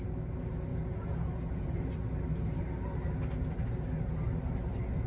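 Steady low hum of a running fan, getting a little louder, with a few faint light clicks.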